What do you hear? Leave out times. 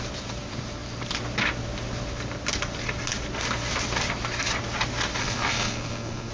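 Newspaper sale circulars rustling and crackling as the pages are turned and pawed at, in irregular crisp crinkles over a steady low hum.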